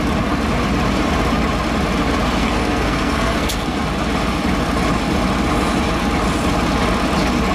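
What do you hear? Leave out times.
DB Class V 65 diesel locomotive's engine idling steadily.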